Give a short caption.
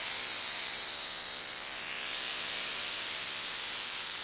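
Eerie sound-design soundtrack: heavy static hiss over a steady droning hum.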